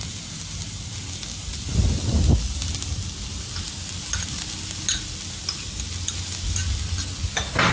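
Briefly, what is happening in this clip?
Chopped onion sizzling in oil in a non-stick frying pan as grated cauliflower rice is tipped in from a bowl and stirred with a wooden spatula. Several sharp knocks against the pan come through the sizzle, the loudest late on.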